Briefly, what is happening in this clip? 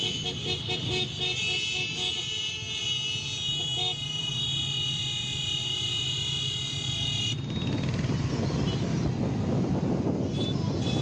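Vehicle horns honking without a break over the running engines of many motorcycles and wind on the microphone.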